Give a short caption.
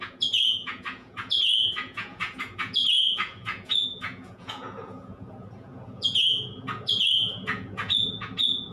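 Caged blue-winged leafbird calling.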